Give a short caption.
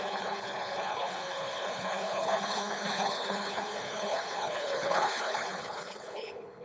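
FPV quadcopter's motors and propellers whining in flight, the pitch wavering and dipping as the throttle changes.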